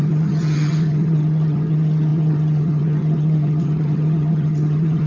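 A steady low hum with a few overtones, unchanging throughout, with a faint short hiss about half a second in.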